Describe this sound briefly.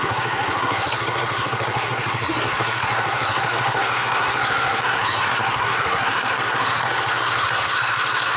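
Hyosung Cruise II 125's oil-cooled single-cylinder four-stroke engine idling steadily with an even beat.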